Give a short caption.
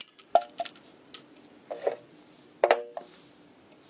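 Brass valves and PVC pipe fittings clinking and knocking against each other and the tabletop as they are handled and pushed together, in scattered sharp clicks with short pauses between them.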